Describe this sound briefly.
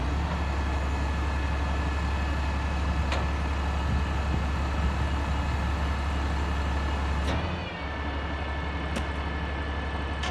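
Diesel engine of a log truck with a knuckleboom loader running steadily, with a strong low rumble.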